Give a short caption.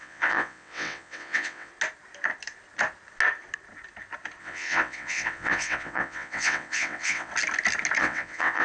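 Spanner and socket work on a Triumph T120R's alloy crankcase as the remaining case nuts and bolts are undone: irregular metallic clicks, clinks and taps, some in quick clusters.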